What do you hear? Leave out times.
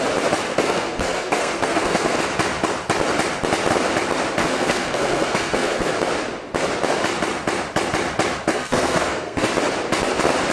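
A Funke 'Sulphur Crown' 100-shot firework cake firing: a loud, dense, nearly unbroken run of sharp launch reports and aerial bursts, with a few brief dips.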